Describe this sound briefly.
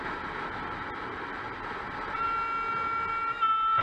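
Motorcycle riding with steady engine and wind noise.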